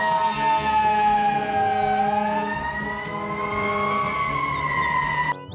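Fire engine siren wailing in one slow cycle: the tone falls, rises again, holds briefly, then cuts off suddenly near the end.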